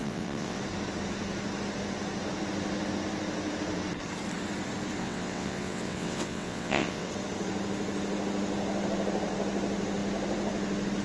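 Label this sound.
hum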